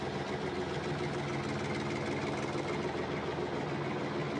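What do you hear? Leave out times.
Heavy farm-machine engine running steadily at an even speed, with no change in pitch.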